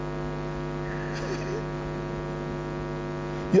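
Steady, faint electrical hum from the microphone and sound system, unchanging throughout, with a man's voice cutting in just before the end.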